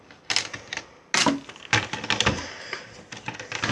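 Hard plastic Lego pieces clicking and clattering as a plastic sword and a brick-built robot figure are handled and set down on a Lego baseplate. A rapid, irregular string of sharp clicks, loudest about half a second and one and a half seconds in.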